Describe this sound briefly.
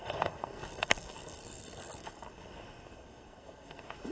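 Scattered clicks and rustling from an angler handling a fly rod and reel and brushing through bankside ferns and grass.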